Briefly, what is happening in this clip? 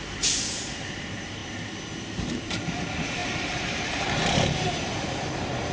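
Steady road-traffic noise.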